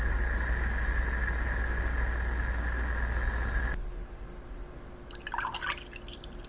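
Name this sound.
liquid pouring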